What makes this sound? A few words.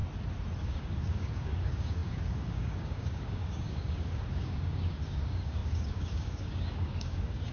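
outdoor ambience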